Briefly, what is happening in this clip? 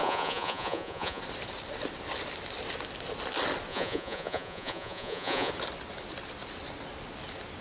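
Crumpled printed-paper packing crinkling and rustling as it is pulled out of a cardboard box and handled, in irregular spells with a few sharp crackles.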